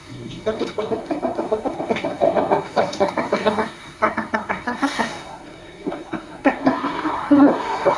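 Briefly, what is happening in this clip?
Rooster giving a long run of rapid, rhythmic clucking notes.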